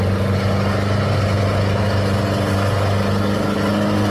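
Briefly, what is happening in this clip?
Diesel engines of two Mitsubishi light trucks running steadily under load as they climb, the lead dump truck towing the loaded Fuso Canter by a chain.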